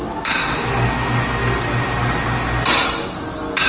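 Small electric wire-rope hoist lowering a light basket in short runs: sharp clicks as the motor and its brake switch on and off, three times, with low motor hum between.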